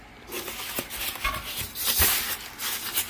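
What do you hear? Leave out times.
Grey padded fabric wheel bags rustling and scraping against a cardboard box as they are handled, in irregular strokes of rubbing noise.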